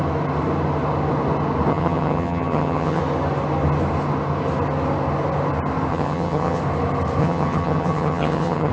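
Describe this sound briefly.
Steady hum of a standing KVB B100S Stadtbahn car (1977 build, 750 V DC), its onboard electrical equipment running with several even tones.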